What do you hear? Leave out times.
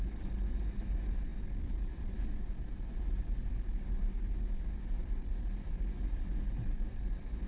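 Steady low rumble of a vehicle's engine and road noise heard from inside the cabin while driving.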